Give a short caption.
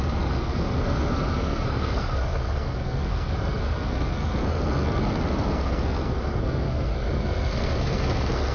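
Sopwith Pup replica biplane landing, heard from a camera on its wing: the engine runs under a heavy rumble of wind on the microphone during the low approach.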